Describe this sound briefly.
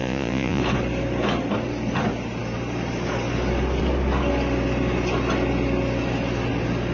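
Hitachi excavator's diesel engine running steadily, heard from inside the operator's cab.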